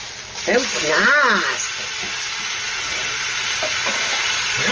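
Pork steaks frying in a pan, sizzling steadily, with a short voice sound about a second in.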